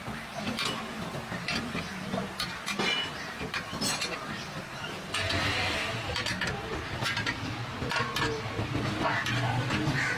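Sharp, irregular clicks and clinks of steel parts and hand tools being handled on a reaper's cutter bar, roughly one or two a second, over a low steady hum that grows louder in the second half.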